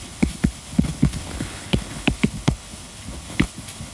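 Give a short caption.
Stylus tip clicking on a tablet's glass screen while handwriting: a string of quick, irregular ticks.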